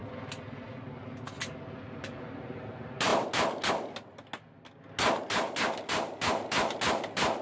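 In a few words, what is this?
pistol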